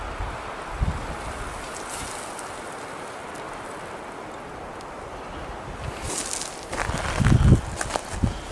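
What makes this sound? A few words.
footsteps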